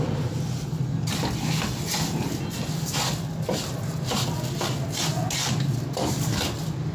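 Slotted wooden spatula stirring grated carrot and sugar in a metal karahi, scraping and knocking against the pan in irregular strokes from about a second in, over a low steady hum.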